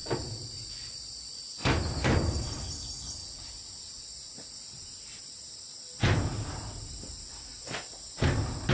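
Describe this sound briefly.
Loose wooden planks knocking and clattering against each other and the plank floor as they are moved and set down: about a dozen irregular thuds, some with a hollow low ring.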